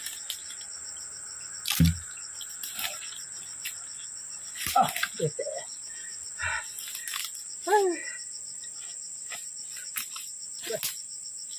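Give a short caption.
Steady high-pitched drone of insects, with scattered knocks and thuds of cut log rounds and branches being handled.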